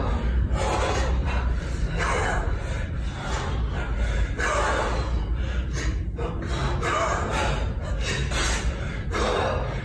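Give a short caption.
Hard, rhythmic breathing of a man working through kettlebell reps.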